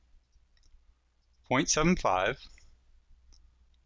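A man's voice speaks one short phrase about two seconds in, with a few faint clicks around it from numbers being entered into a computer calculator with the mouse.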